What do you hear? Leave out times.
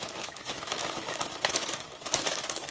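Raisins pouring from a cardboard box into a glass jar, a dense patter of small clicks, with the box's plastic liner crinkling as it is shaken and handled.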